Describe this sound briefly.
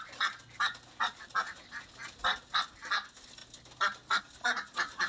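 Domestic laying ducks quacking.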